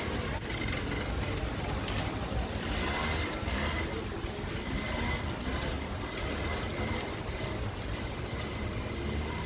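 Outdoor street-market ambience: a steady low rumble with faint voices of passers-by about three seconds in.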